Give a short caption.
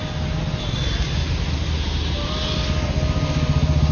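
Motor vehicle engine running.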